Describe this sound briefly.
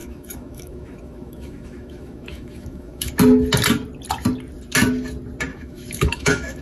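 Wet handling of raw chicken drumsticks over a bowl of water in a steel sink as the skin is pulled off by hand: drips and small splashes.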